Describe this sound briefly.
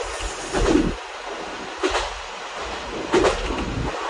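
BEC819 DENCHA battery-electric train running along the track, heard from inside the leading car: a steady rumble of wheels on rail.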